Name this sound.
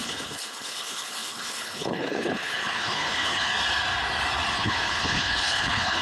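steam locomotive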